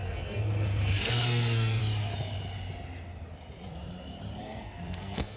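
Street traffic: a road vehicle passes close by about half a second in, its engine note falling in pitch as it goes away. Steady traffic noise follows, with a single sharp click near the end.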